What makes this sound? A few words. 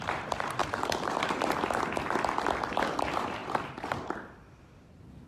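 audience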